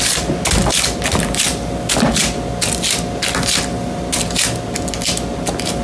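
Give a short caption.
Hands rubbing and pressing clear hotfix transfer tape down over a rhinestone template.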